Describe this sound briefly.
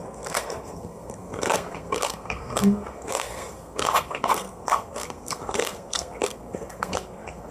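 A person chewing food close to the microphone.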